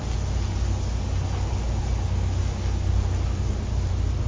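Zucchini, onions and meat sizzling steadily on a hot Blackstone flat-top griddle. A short metal spatula clack near the end.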